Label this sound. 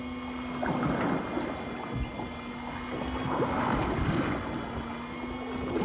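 boat hull water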